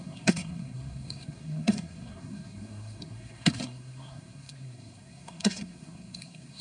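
Four faint, sharp taps of the end of a paintbrush handle dabbing dots of watercolour paint onto paper, spaced about one and a half to two seconds apart.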